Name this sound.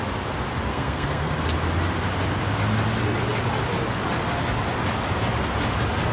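train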